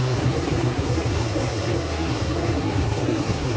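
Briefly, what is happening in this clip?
Diesel locomotive idling.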